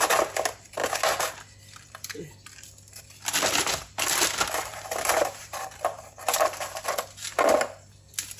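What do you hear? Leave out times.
A plastic zip-lock bag crinkling in repeated bursts as handfuls of frozen, flour-coated potato sticks are dropped into it, with short pauses between handfuls.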